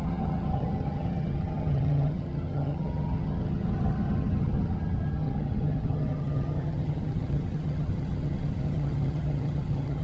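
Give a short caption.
Porsche Taycan electric car driving, heard inside the cabin: a steady low road and tyre rumble with a rising whine that climbs again and again as the car accelerates.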